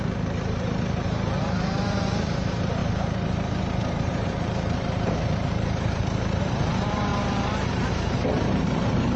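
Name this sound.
vehicle engine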